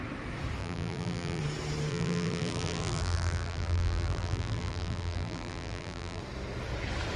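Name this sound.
train engine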